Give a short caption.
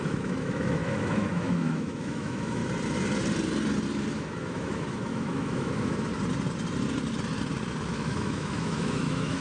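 A procession of vintage Vespa and Lambretta scooters riding past one after another, their small two-stroke engines running and revving in a steady overlapping stream.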